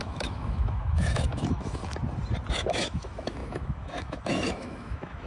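A steel rasp filing a groove around the tip of a steer's horn, steel scraping on horn in irregular strokes, the strongest about a second in, about three seconds in and about four and a half seconds in.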